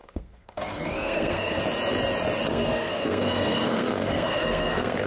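An electric hand mixer is switched on a little under a second in. Its motor whine rises briefly, then runs steadily as the beaters whip vanilla extract into buttercream.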